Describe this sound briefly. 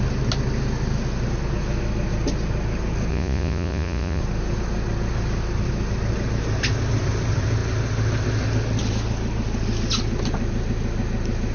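Mazda Brawny's diesel engine idling steadily, with scattered light clicks over it.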